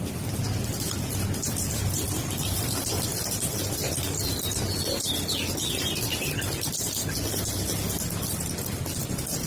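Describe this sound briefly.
Steady rain: a dense patter of small drop ticks over a soft hiss.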